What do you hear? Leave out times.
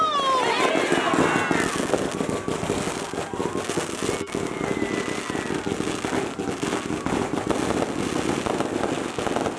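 Fireworks crackling and popping in a dense, continuous stream over a crowd's voices.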